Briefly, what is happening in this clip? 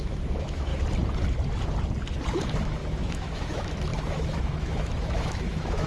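Steady wind buffeting the microphone, a low rumble, with small waves lapping against the rocky shoreline.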